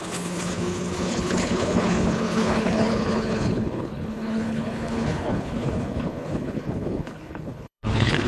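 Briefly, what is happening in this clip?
Porsche 935 race car's turbocharged flat-six engine accelerating.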